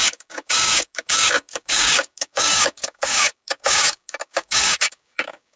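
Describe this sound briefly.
Workshop power-tool sounds.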